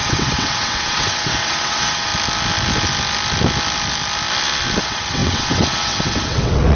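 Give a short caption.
Construction-site noise.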